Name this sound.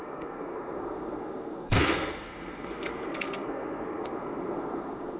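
rifle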